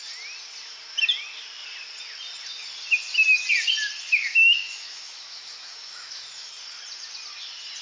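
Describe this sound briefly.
Songbirds singing outdoors.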